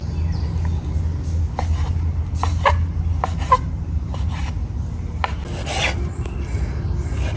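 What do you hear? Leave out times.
Scattered knocks and scraping from food preparation over a steady low rumble.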